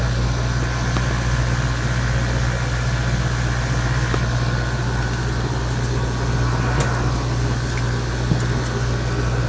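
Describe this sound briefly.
Two 5000 BTU window air conditioners converted to a liquid chiller, running with a steady low hum, not that loud. A few faint clicks from the box being handled.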